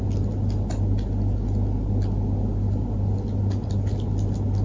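Laptop in use: faint, scattered clicks from its keys or trackpad over a steady low hum.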